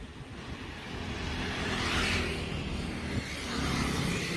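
Small motor scooter approaching and passing close by without slowing, its engine and tyre noise growing louder as it nears, over light road traffic.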